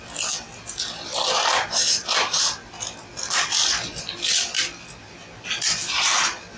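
Scissors snipping through folded coloured paper in a series of short cuts, then stopping shortly before the end.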